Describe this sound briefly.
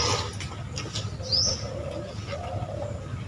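Wet mouth sounds of people eating pakhala (fermented rice in water) by hand.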